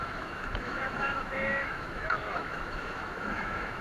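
Rushing whitewater of a river rapid running steadily around an inflatable raft, with a dull thump at the start and a sharp knock a little past halfway. A brief high call sounds faintly in the background.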